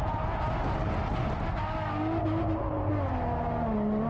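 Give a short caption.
Nissan 350Z drift car heard from inside the cabin mid-drift: the engine running hard at high revs.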